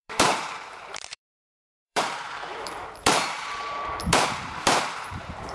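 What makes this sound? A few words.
gunshot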